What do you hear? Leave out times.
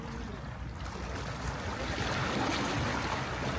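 Sea waves washing onto a beach, the noise of the surf rising and falling in slow swells over a steady low rumble.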